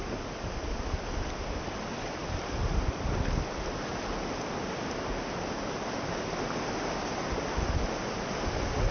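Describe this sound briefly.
Whitewater of a river rapid rushing loudly and steadily around a raft.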